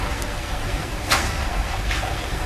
from/behind window, Mladinska, Maribor, Slovenia - night rain, june